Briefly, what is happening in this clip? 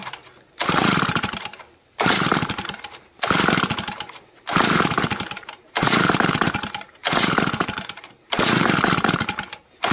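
Old two-stroke chainsaw engine running on wood gas from a gasifier, being pull-started over and over.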